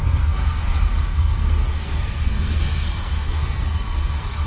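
Honda SH150i scooter riding along a city street: a steady low rumble of wind on the microphone over the running single-cylinder engine and tyre noise.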